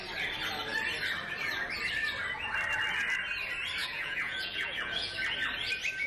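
A dense chorus of many caged songbirds singing at once, sharp calls and whistles overlapping without a break. In the second half one bird holds a long, steady high note for a couple of seconds.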